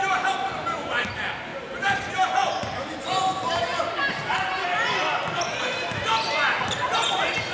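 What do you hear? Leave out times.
Basketball bouncing on a hardwood gym floor during play, with voices of players and spectators calling out, echoing in a large hall.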